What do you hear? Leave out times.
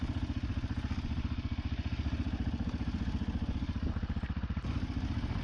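CFMoto 520S ATV's single-cylinder engine running steadily while riding over a rocky trail, with a little clatter from the stones and the machine.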